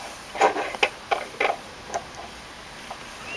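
A quick run of light clicks and taps, about five or six between a half and two seconds in, with a single faint click before and after.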